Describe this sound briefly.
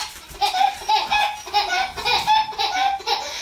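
A baby laughing.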